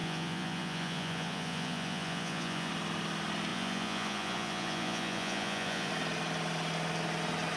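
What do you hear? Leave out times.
Heavy diesel engines of chip-seal road equipment running steadily at a constant speed.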